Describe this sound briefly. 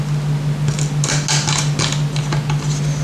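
Clicks and knocks of a guided-rod knife sharpener being handled: a whetstone fitted onto the steel guide rod and the rod set over the knife clamp.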